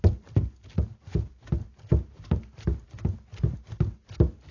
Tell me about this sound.
Footsteps Running On Wooden Floor Fast Pace
Sneakers, Woman, Wooden, Fabric, fast-pace, Foley, Hard-Floor, Trousers, Shoes, fast-speed, Staggering, Man, Wood, Asphalt, High-Heels, Boots, Walk, Clothing, Trainers, Quiet, Running, Hardwood-Floor, Footsteps, Heels, Concrete, Floor, Wooden-Floor, Walking